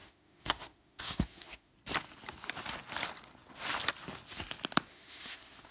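Fabric bag and the items in its compartment being handled: irregular rustling and crinkling with scattered sharp clicks, broken by short quiet gaps.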